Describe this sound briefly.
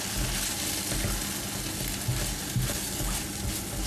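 Eggs frying and sizzling in oil in a nonstick wok, stirred and broken up with a silicone spatula, with soft scraping and light knocks as the egg sets.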